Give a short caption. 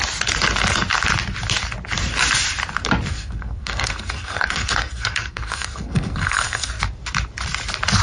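Origami paper rustling and crinkling as hands tuck the flaps of an eight-pointed paper star together and press the folds flat, in uneven bursts.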